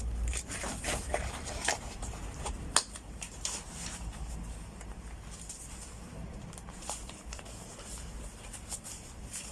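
Hands handling a nylon tactical pouch: faint fabric rustling and scraping with a few small clicks, the sharpest about three seconds in.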